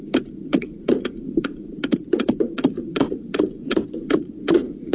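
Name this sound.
hammer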